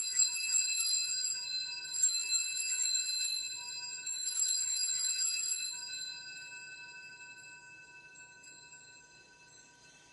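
Altar bells shaken in three rings at the elevation of the chalice, marking the consecration of the wine; the bright metallic tones ring on and fade away over several seconds.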